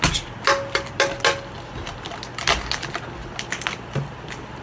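Hands working at a shrink-wrapped metal Pokémon card tin, trying to get it open: a run of sharp taps and clinks, about five in the first three seconds and fainter ones after, two of them leaving a brief metallic ring.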